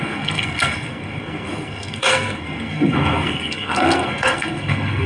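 Metal hand masher squelching through soft boiled vegetables and their cooking water in an aluminium pressure cooker. It knocks sharply against the pot three times, the middle knock the loudest.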